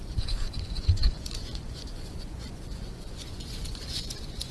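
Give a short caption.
A badger nosing and licking a trail camera up close.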